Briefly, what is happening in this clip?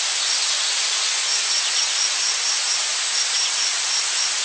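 Insects chirping.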